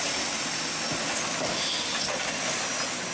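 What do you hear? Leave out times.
Automated side-loader garbage truck working at the curb: its diesel engine runs under load while the hydraulic arm lifts and dumps trash carts, with a few short air-brake hisses.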